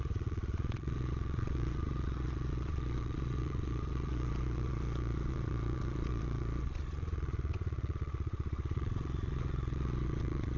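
Motorcycle engine running steadily while riding, with scattered sharp clicks over it.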